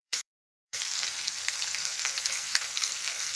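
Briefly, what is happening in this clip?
Pollock frying in oil in a pan: a steady sizzle with scattered faint crackles.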